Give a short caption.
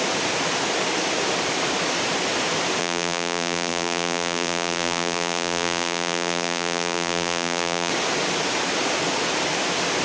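Steady rushing of river water, an even hiss with no change.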